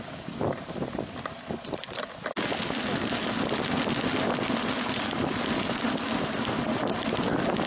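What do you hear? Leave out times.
Mountain bike riding noise: tyres and frame rattling over a dirt and gravel track, with wind buffeting the microphone.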